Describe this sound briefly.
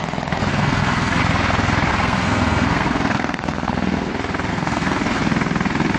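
MV-22B Osprey tiltrotor landing.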